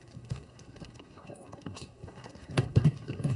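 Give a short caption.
Handling noise of a microwave oven being lifted and slid into its cabinet opening: irregular scraping, rustling and knocks.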